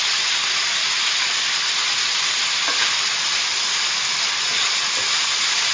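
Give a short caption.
Diced bacon sizzling steadily in a cast-iron pan as it is stirred with a wooden spoon.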